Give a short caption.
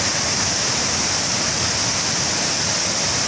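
Water rushing over a dam's overflow wall in a wide cascade, a steady loud wash of noise.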